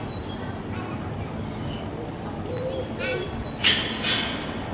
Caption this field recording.
Evangelische Kirche, Zoom H4n, Geläut Sonntagsgottesdienst